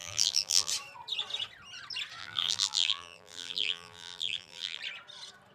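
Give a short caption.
Budgerigars chattering: a steady stream of short, high chirps with no break.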